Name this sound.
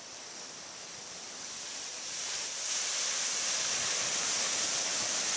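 ocean waves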